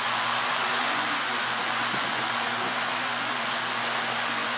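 Electric toy model train running around its track: a steady whirr of wheels rolling on the rails, with a low steady hum underneath.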